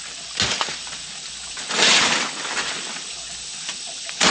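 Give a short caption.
A machete chopping into woody vines and brush.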